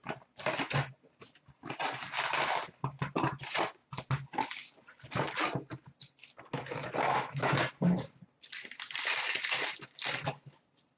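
A cardboard box of hockey card packs being torn open and the wrapped packs handled: bursts of tearing, crinkling wrapper and rustling cardboard, broken by short quiet gaps, with a few sharper knocks about two-thirds of the way in.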